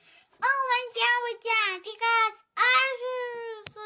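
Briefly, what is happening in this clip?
A child singing wordless phrases in a high voice.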